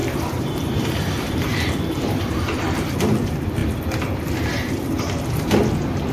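Silicone spatula stirring thick onion gravy and cream in a steel pan: faint wet squelching with a few light ticks.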